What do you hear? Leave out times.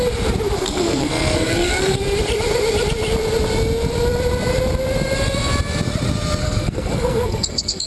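Electric go-kart motor whining under the driver, its pitch climbing as the kart accelerates and dipping again each time it slows for a corner, over a steady rushing noise.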